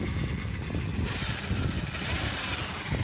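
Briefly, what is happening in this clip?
Electric drill spinning the input shaft of a homemade PVC tandem-axle gearbox, turning the wheels.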